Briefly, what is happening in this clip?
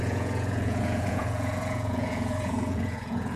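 John Deere Gator 4x2 utility vehicle's engine running while driving, heard inside its cab, which is a little loud.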